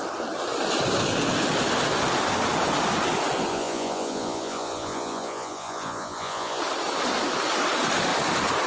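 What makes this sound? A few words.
ocean waves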